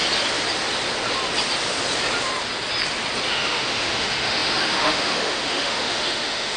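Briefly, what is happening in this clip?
Outdoor garden ambience.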